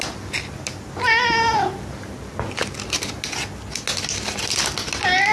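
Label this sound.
cat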